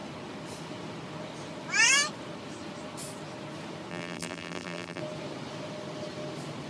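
A toddler's single short, high-pitched squeal about one and a half seconds in, over the steady hum of a car driving on the road.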